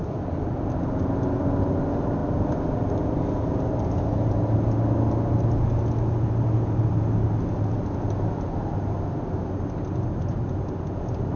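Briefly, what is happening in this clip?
Car engine and tyre-and-road noise heard from inside the cabin while driving at speed.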